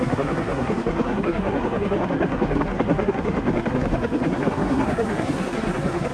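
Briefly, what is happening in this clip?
Helicopter rotor chopping steadily.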